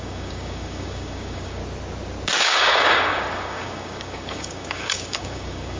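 Daisy VL rifle firing a single .22 caseless round: one sharp crack about two seconds in, followed by about a second of echo dying away. About two and a half seconds later come three short clicks as the rifle is handled after the shot.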